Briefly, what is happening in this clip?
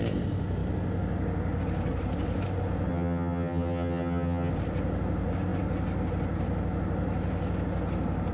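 Off-road vehicle engine idling steadily.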